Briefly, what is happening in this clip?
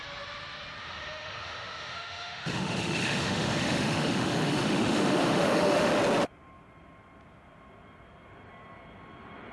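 Turbofan jet engines of the Irkut MC-21-300 airliner, a whine of several tones over a rushing roar, cut between shots.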